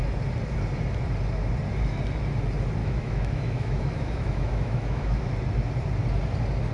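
Steady, unbroken low roar with a fainter hiss above it, the ambient noise of a large terminal hall.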